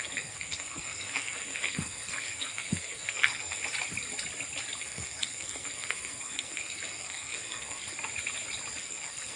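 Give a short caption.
Muddy pond water sloshing and splashing faintly as a person wades waist-deep and sweeps a scoop net through it.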